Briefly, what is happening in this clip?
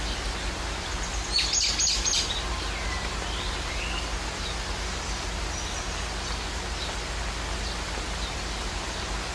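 Steady rush of a waterfall pouring into a pool.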